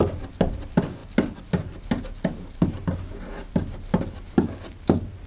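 Small bristle brush working epoxy resin into sanded fibreglass, with short dabbing strokes about two or three times a second. This is the priming coat of two-step bonding, wetting the resin into the bare fibres.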